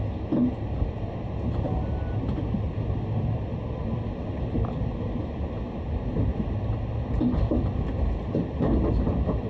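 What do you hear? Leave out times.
Cabin sound of an E751 series electric limited express train in motion: a steady low rumble of wheels on rails.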